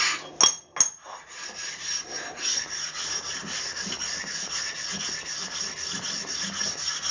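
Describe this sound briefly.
A flat stone rubbed back and forth over a milling machine's steel-slotted work table, a steady scraping rasp that takes off small raised burrs and ding marks.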